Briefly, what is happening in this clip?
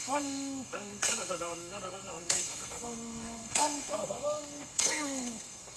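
Small Roman candle firing its balls of fire.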